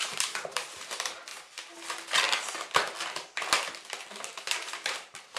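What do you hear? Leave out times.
Latex twisting balloons squeaking and rubbing as they are twisted and wrapped around each other by hand. It comes as a dense, irregular run of short crackling squeaks.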